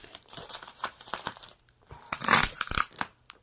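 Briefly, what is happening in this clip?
Plastic packing tape on a heavily taped cardboard parcel being cut with scissors and pulled away by hand. It comes in noisy bursts.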